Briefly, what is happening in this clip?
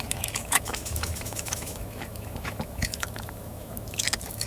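Close-miked chewing and biting of saucy, spicy chicken: a dense run of short, wet mouth clicks and smacks, with the odd scrape of a fork against the bowl. A steady low hum runs underneath.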